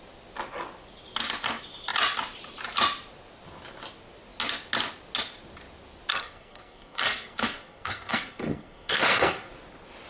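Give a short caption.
Irregular sharp clicks and knocks of a bolt-action rifle and its cartridges being handled.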